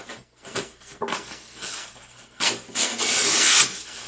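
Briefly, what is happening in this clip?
Hand rubbing and scraping of paste-the-wall wallpaper being pressed and smoothed onto the wall around a window frame, with paper rustling in irregular strokes.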